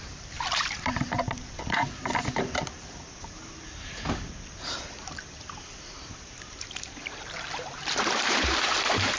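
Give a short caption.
Swimming-pool water splashing and lapping against the stone edge.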